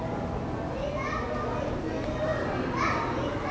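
Indistinct background voices of people in a public space, including high-pitched children's voices, loudest about halfway through and again near the end.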